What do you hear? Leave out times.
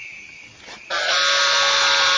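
Cordless drill with a twist bit drilling through steel flat bar clamped in a vise.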